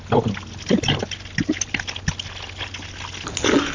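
Close-up eating sounds of jjajangmyeon (black-bean sauce noodles): wet slurping and chewing, broken by a few light clicks of utensils on a bowl.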